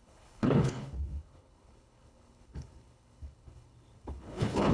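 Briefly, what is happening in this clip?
Shop sounds across quick cuts.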